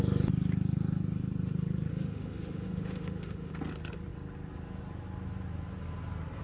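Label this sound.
engine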